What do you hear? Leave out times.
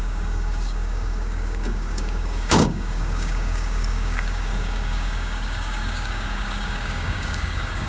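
Nissan Skyline's engine idling as a steady low rumble.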